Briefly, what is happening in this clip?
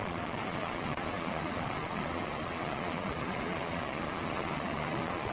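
Steady rush of a shallow river running over rapids.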